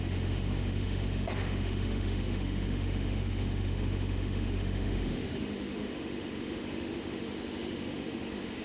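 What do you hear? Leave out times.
Mini excavator's engine running steadily.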